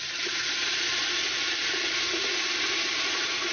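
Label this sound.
frying food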